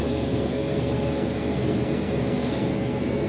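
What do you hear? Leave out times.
Steady hum of an Indian Railways electric locomotive: a constant low drone with a steady whine-like tone held above it.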